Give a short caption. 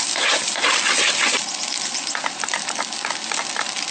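Spatula scraping and knocking against a wok while fried rice with egg, shrimp and carrot is stir-fried, with stretches of sizzling.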